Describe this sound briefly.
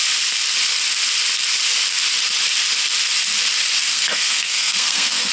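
Hot oil sizzling steadily in a large metal cooking pot as fresh coriander, mint and green chillies fry with whole spices.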